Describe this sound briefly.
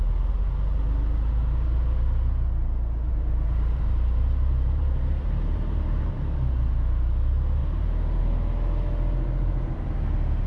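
Semi-truck's diesel engine running with a steady low rumble, its pitch wavering slightly.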